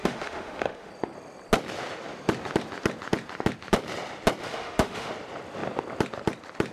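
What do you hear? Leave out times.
A 36-shot, 1-inch consumer fireworks cake firing.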